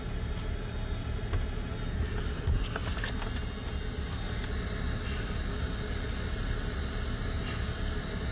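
Steady low rumble of a car heard from inside the cabin, with a thump and a few clicks about two and a half seconds in.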